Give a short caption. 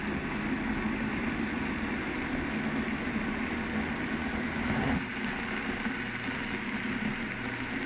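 High-powered countertop blender running, blending a thick cashew sauce with water added.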